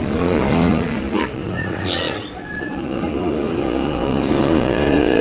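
Corded electric pet hair clipper switched on about three and a half seconds in and running with a steady buzz, getting louder near the end as it is worked on the dog's coat.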